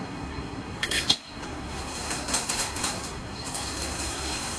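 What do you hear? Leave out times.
Knife and fork clinking and scraping against a plate as a waffle is cut and picked up.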